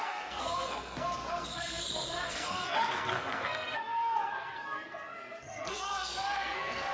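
Basketball game sounds in a gym: a ball bouncing on the court amid voices, with the sound shifting abruptly about three and a half and five and a half seconds in.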